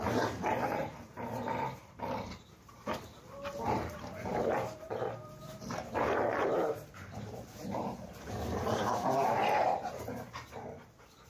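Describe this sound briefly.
Two Rottweilers growling and panting hard in repeated rough bursts while one mounts the other.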